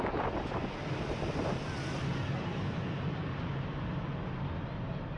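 Vintage tram running at speed, heard from aboard: a steady low rumble of wheels on rails and motors, with wind noise on the microphone.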